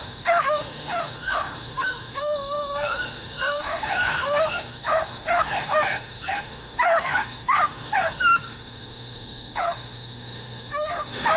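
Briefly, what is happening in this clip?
A pack of hounds, a bluetick coonhound among them, baying on a track.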